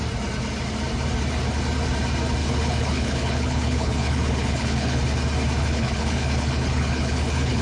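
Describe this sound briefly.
Chevrolet 350 small-block V8 in a squarebody K10 pickup idling steadily, just fired up for its first run after fresh fluids and a dry fuel system.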